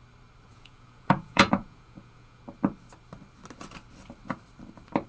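A deck of tarot cards being handled: sharp taps and clicks as the cards are tapped and drawn, loudest about one and a half seconds in, with lighter ticks after and a quick cluster of clicks near the end.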